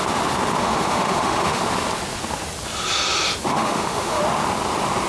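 A person blowing into a smouldering tinder bundle of dry leaves lit with wire wool, coaxing it into flame. There are two long, steady blows with a quick, sharp breath drawn in between them, about two and a half seconds in.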